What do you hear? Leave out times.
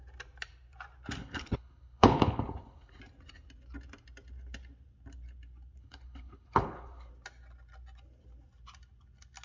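Irregular clicks, taps and knocks from handling an old flashlight's battery case and picking at it, with a few louder thunks.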